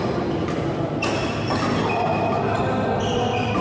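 Badminton rally: several sharp racket hits on the shuttlecock, with short high squeaks of shoes on the court floor between them.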